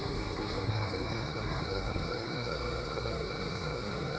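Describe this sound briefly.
80cc two-stroke bicycle engine kit running steadily as the motorized bicycle rides along.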